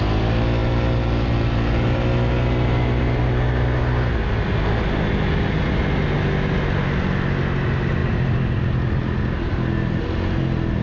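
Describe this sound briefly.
Motor scooter engine running under way, its pitch rising and falling several times as the throttle is opened and closed through the curves, over a steady rush of riding noise.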